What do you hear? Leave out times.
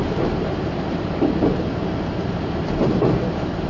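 Interior of a JR Shikoku KiHa 185-series diesel railcar on the move.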